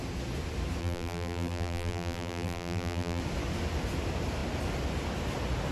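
Loud, steady rushing of a waterfall's cascading water on the Krka River.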